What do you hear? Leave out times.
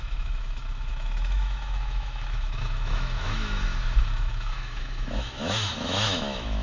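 Off-road vehicle engine revving up and down over and over on a rough trail, with wind buffeting on the helmet microphone and clattering over bumps.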